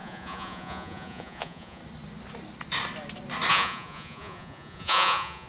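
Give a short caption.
Steel stage-frame pipes and truss sections being unloaded and dropped on the ground.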